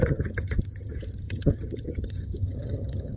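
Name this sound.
water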